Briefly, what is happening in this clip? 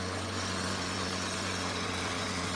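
Classic Oliver tractor engine under full throttle pulling a weight-transfer sled: a loud, steady heavy drone that holds its pitch through most of the pull.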